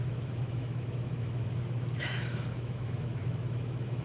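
Steady low room hum, with one brief soft inhale through the nose about two seconds in, as someone smells perfume.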